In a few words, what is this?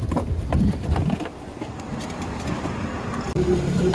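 engine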